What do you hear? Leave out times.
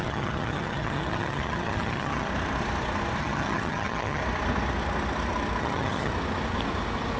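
Diesel engines of parked fire trucks running steadily, with aerial ladders raised, over general street noise.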